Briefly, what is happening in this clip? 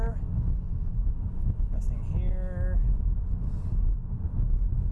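Steady low road and engine rumble inside an Infiniti G37's cabin while driving at moderate speed, the VQ-series V6 running under light load.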